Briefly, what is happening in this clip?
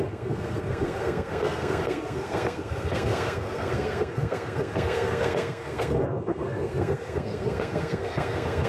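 Railway carriage running along the track, heard from inside the coach: a steady rumble with a constant hum, and the wheels clicking over the rail joints.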